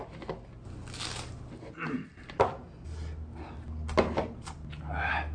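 Spoon and chopsticks knocking and scraping against a bowl as rice is mixed with spicy seasoned raw crab, with several sharp clicks, the loudest about two and a half seconds and four seconds in.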